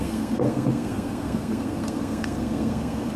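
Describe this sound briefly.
Steady low room hum with scattered soft clicks and small handling noises.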